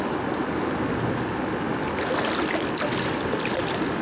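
Small waves lapping and sloshing against a kayak's hull, a steady wash of water with a few faint small splashes.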